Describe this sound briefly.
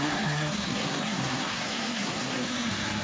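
Engine of a mud-racing buggy running hard through the mud track, its note rising and falling as the throttle changes.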